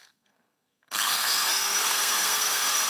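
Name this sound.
electric drill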